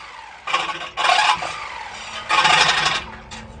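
Corded reciprocating saw cutting the sharp edges off a cut steel exhaust pipe in about four short bursts, its blade rasping on the metal with pauses between.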